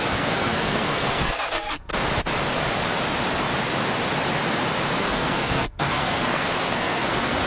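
Floodwater rushing down a flight of stone steps in a steady, loud roar of churning water. It cuts out briefly twice, about one and a half and five and a half seconds in.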